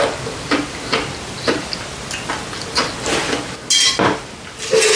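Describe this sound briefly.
Ice being crunched between the teeth close to the microphone: clusters of sharp crunches with short pauses between them.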